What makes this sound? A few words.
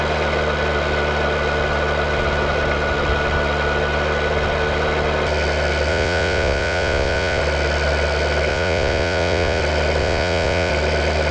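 motorcycle engine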